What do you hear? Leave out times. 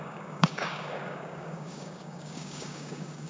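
Three shotgun blasts.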